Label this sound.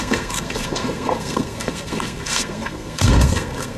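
wall board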